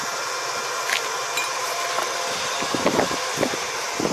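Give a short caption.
Rice stalks being cut by hand with a sickle at the field edge: irregular crisp cutting and rustling of dry straw.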